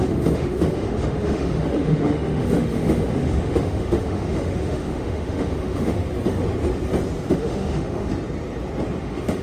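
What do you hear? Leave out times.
An electric train passing close by over the tracks, its wheels clicking over the rail joints in a steady run of noise.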